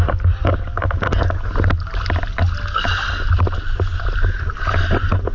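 Water splashing and sloshing in a shallow stream as a man wades chest-deep and works his hands through the water, with many sharp, irregular splashes over a steady low rumble.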